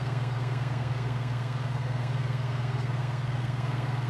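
A steady low hum that stays unchanged throughout, with a faint tick about three seconds in.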